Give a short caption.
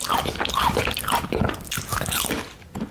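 Close-miked crunching and chewing of crisp fried plantain chips, one bite and crunch after another.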